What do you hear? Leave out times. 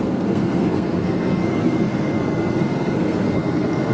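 Boeing 767-400ER climbing out after takeoff, heard from inside the cabin: a steady roar of the jet engines and airflow through the fuselage.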